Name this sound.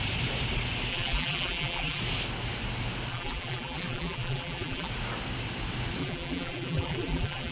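hiss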